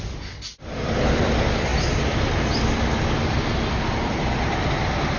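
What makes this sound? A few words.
truck engine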